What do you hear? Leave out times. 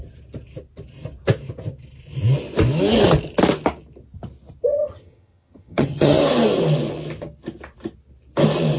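A small bike being ridden hard.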